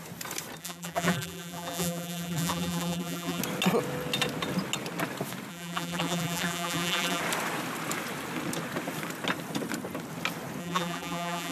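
Chevy Z71 pickup wading through muddy pond water, heard from inside the cab: the engine runs steadily under the wash and slosh of water along the body. Scattered clicks and knocks cut through, with a sharp thump about three and a half seconds in.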